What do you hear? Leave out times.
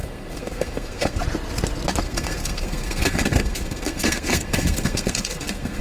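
A rubber-gloved hand rubbing and scraping a small metal model streetcar shell across a surface, working off old paint that the stripper has softened.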